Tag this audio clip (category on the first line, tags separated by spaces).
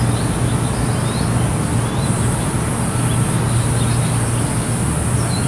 Sound effects > Animals
cricket outside traffic